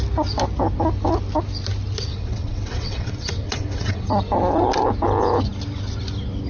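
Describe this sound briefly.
A hen clucking in short bursts while held.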